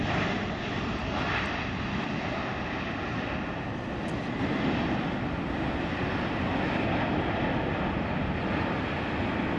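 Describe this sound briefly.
Boeing 737-800's CFM56 turbofans landing: a steady jet noise with a thin high whine as it comes over the runway.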